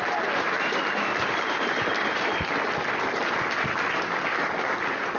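Audience clapping after an applause line, a dense patter of many hands that slowly tapers off.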